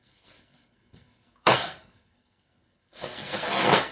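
A single sharp knock about one and a half seconds in. About a second later a kitchen knife starts scraping sticky bread dough off a tabletop, a rough scraping noise that grows louder.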